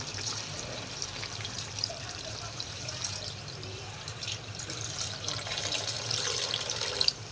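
Thick coconut milk pouring in a steady stream from a bowl into a wok of cassava leaves simmering in coconut broth, a splashing trickle that grows louder and then stops suddenly about seven seconds in.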